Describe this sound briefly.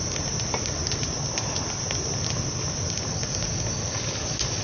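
Steady high-pitched insect chorus, with scattered sharp crackles and pops from a burning wood campfire.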